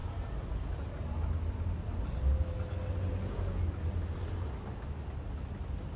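Steady low rumble of background room noise, with one low thump about two seconds in.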